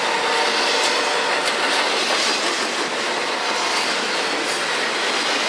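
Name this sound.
freight train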